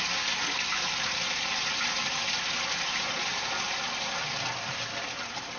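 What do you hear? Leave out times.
A toilet flushing.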